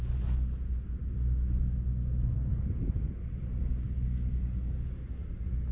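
An engine running steadily, a low rumble.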